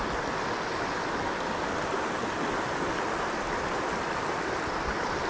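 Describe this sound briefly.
A mountain stream rushing, a steady even noise of flowing water that does not let up.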